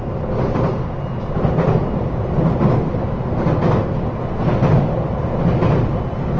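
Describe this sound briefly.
521 series electric train heard from inside its motor car while running.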